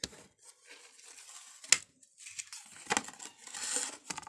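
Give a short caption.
Handling noise from a small wet-clay chulha being worked and its board being moved: three sharp knocks spread out.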